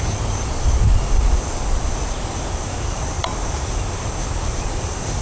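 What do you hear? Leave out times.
Insects chirring in one steady, high-pitched drone.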